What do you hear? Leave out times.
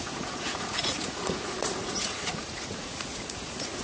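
Hands threading paracord through a small carved wooden stopper: faint rustling of cord and fingers with a few scattered sharp clicks.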